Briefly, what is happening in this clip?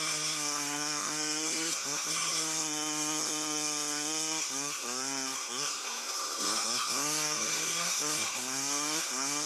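Stihl MS 360 two-stroke chainsaw ripping lengthwise along a meranti log under load.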